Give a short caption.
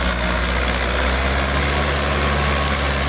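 Mahindra 575 DI tractor's diesel engine running under load as the tractor churns through deep mud.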